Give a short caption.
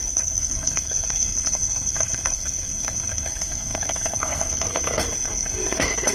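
Night insect chorus: a steady, high-pitched pulsing trill of many insects that keeps up all night.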